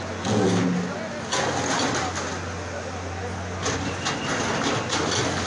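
A CAT hydraulic excavator's diesel engine running steadily while its bucket breaks up a concrete shop front. Masonry cracks and crumbles in several bursts over a crowd's chatter.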